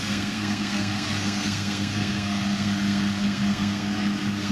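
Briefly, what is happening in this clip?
Claas Axion tractor's diesel engine pulling steadily under load while its front and side mowers cut grass, a loud, even engine drone over the whirr of the mowers.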